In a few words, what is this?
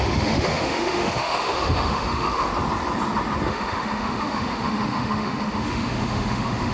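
engine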